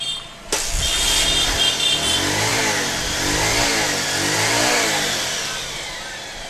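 Bajaj Pulsar 150 DTSI single-cylinder engine starting about half a second in, then revved up and down three times with the throttle before settling to a steady run. It is running on a borrowed carburettor from another bike, which shows the bike's own faulty carburettor was why it would not start.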